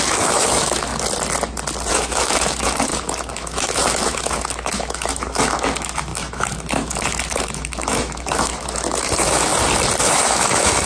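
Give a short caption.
Plastic bread bag crinkling and rustling in long bursts as slices are taken out.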